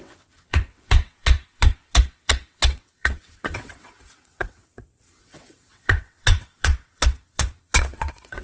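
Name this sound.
knife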